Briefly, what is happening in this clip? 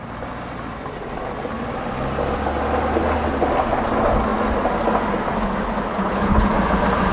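Ford F-350 Super Duty pickup's engine running.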